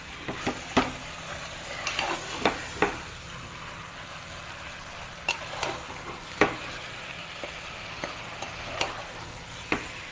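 Marinated mutton sizzling in hot oil with browned onions in an aluminium pressure cooker while a metal spoon stirs it, the spoon clinking sharply against the pot every second or so at irregular moments. This is the dry frying (bhuna) of the meat with the onions before the cooker is closed.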